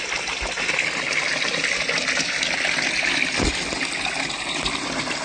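Water trickling steadily from a garden pond's filter into the pond, with one brief knock a little past halfway.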